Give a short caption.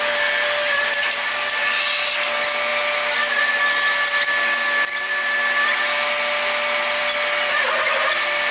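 Locomotive shop noise played back sped up: a steady high-pitched whine and hiss with several held tones, and squeaky, warbling chatter over it.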